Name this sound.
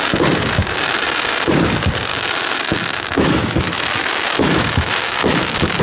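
firework cake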